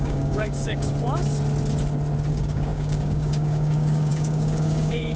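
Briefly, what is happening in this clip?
Subaru Impreza WRX STI rally car's turbocharged flat-four engine running hard at steady high revs on gravel, with a dense hiss of tyres on loose gravel and many sharp ticks of stones hitting the car.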